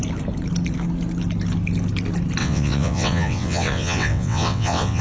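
A dog lapping water from a bowl: rapid, irregular wet clicks and slurps, with a steady low hum underneath.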